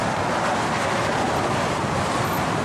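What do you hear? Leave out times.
Steady road traffic noise from cars crossing the bridge: an even wash of noise with no distinct engine, horn or other single event standing out.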